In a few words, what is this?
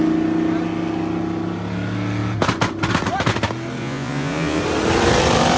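car engine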